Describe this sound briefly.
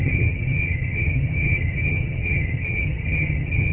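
Insect-like chirping.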